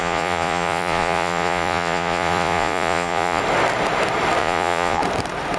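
Steady noise inside the cockpit of a twin Piper PA-23 Geronimo rolling along the runway after touchdown: engines and airflow. Near the end come two short, high chirps, the first the loudest sound.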